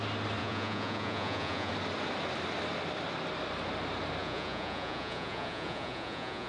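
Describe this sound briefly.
Light super stock pulling tractor's turbocharged diesel engine running at full power during a pull down the track.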